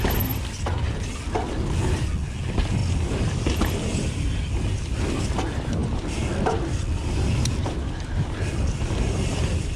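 Mountain bike ridden fast down a dry dirt trail: steady wind rumble on the microphone and tyre noise, with frequent clicks, knocks and rattles from the bike throughout.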